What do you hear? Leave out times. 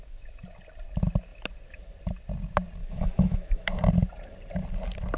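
Underwater sound picked up through a GoPro's waterproof housing: a muffled low rumble that swells and fades unevenly, with scattered sharp clicks and knocks of water moving against the housing.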